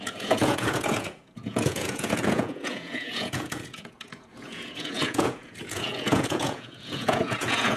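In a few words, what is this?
toy cars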